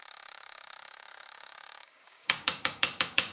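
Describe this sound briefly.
Engraving tool tapping on a brass plate.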